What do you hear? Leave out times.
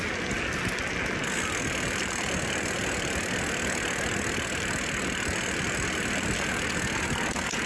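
Bicycle being ridden.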